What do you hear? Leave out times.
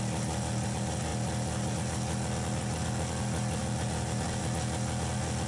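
Subaru 360's small air-cooled two-stroke twin-cylinder engine idling steadily.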